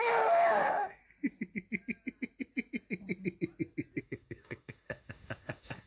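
A short, high vocal sound, then a long run of short rhythmic voiced pulses, about six a second, like soft laughter, slowly growing fainter.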